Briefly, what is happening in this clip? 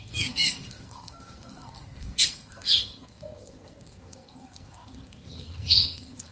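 A flock of small seed-eating birds at a grain feeder giving short, high chirps.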